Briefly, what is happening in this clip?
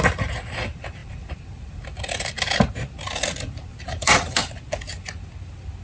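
Scissors cutting through a paper print in a series of quiet snipping strokes.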